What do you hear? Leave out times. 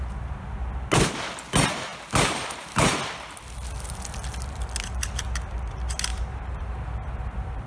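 Shotgun firing at steel plates in three quick strings of four shots.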